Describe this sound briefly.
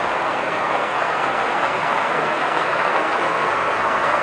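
Waterfall rushing over rock slabs in white-water cascades: a steady, even rush of water.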